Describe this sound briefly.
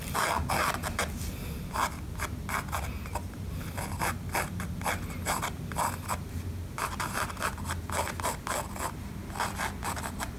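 Pencil sketching on a stretched canvas: faint, short scratchy strokes in irregular clusters.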